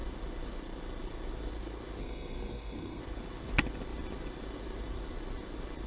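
Steady low background hum with three sharp clicks: one near the start, a loud one about three seconds in, after which the hum drops slightly, and one near the end.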